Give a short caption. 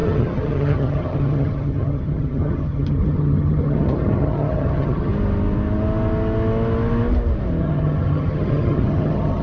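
Toyota GT86's stock 2.0-litre flat-four engine, heard from inside the cabin through a Tomei titanium cat-back exhaust, pulling hard on track. Its pitch climbs steadily under full throttle and drops sharply several times at gear changes and braking, over a steady rumble of road and tyre noise.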